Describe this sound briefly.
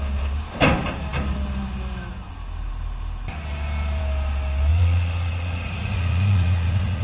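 Caterpillar 950H wheel loader's six-cylinder diesel running as the machine drives off.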